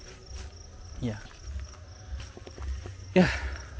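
A steady, high, fast-pulsing insect trill over a low rumble on the microphone, with a man saying "yeah" twice, the second time louder.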